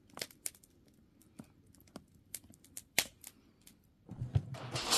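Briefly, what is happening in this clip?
Food-preparation handling noise: scattered clicks and knocks.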